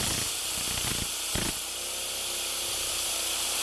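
Small model stationary steam engine running on compressed air fed from a blow-gun nozzle: a steady hiss of air with a hum from the running engine under it, and a couple of knocks a little over a second in.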